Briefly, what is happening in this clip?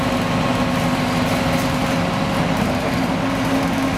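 Inside a 2017 Scania K310UB city bus cruising on the road: the rear-mounted five-cylinder diesel drones steadily under tyre and road noise.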